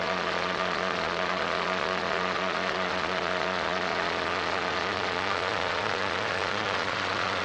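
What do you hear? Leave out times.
Derestricted Yamaha YBR 125's air-cooled single-cylinder four-stroke engine under way.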